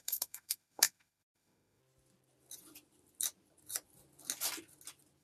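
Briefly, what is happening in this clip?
Kitchen knife cutting and scraping young radish (yeolmu) stems and root ends: scattered crisp cuts.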